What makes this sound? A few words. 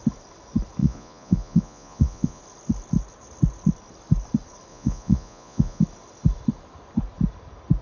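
drum beat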